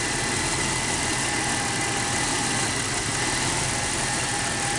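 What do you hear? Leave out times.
1996 Jeep Cherokee XJ engine idling steadily while Seafoam is poured slowly into its open throttle body to break up carbon build-up blamed for spark knock.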